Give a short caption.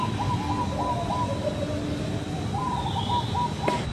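Wild animal calls.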